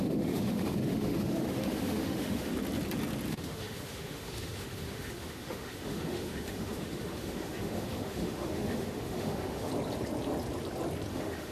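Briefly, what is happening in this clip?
Thunder rolling over steady rain.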